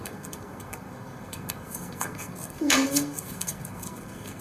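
Scattered light clicks and taps of plastic toy keys and padlocks being handled on a tabletop, with a short voiced sound about three seconds in.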